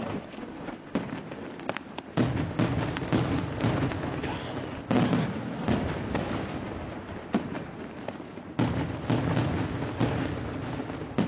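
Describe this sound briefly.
Aerial firework shells bursting in quick succession.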